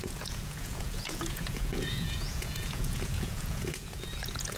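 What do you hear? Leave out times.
Wood fire crackling under a wok, with sharp pops throughout.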